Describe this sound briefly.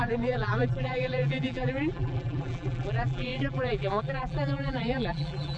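A motorcycle engine running steadily under way, with a person's voice, talking or singing, over it for much of the time.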